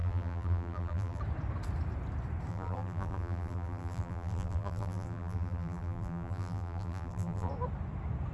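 Hens clucking in short calls a second or two apart, over a steady low rumble.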